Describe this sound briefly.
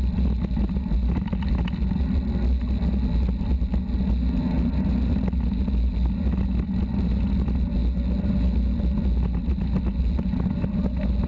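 Loud, steady low rumble of an electric-assist mountain bike rolling over a rocky dirt trail, recorded close up on the handlebars, with frequent small jolts and rattles from the rough ground.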